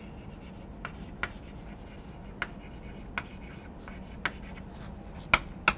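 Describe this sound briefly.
Chalk writing on a blackboard: irregular sharp taps and short scratches of the chalk stick on the board as a line of text is written.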